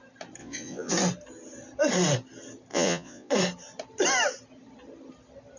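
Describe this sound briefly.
A man letting out a run of short, loud cough-like vocal bursts, about six of them, several sliding down in pitch.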